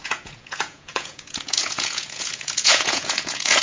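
Shiny wrapper of a trading-card packet crinkling in the hands and being torn open: scattered crackles at first, growing dense about one and a half seconds in, loudest near three seconds.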